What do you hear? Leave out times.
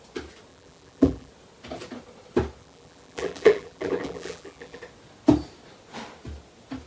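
Objects being handled and set down: a series of about a dozen light, irregular knocks and taps.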